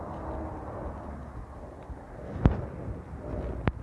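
A passing bus, its engine rumble swelling and then easing off, followed by two sharp knocks a little over a second apart.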